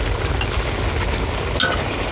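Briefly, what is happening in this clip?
Broth with cabbage rolls simmering in a steel wok, a steady bubbling hiss.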